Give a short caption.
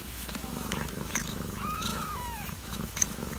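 Ragdoll cat purring steadily.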